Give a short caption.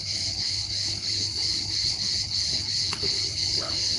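A steady, high-pitched chorus of insects.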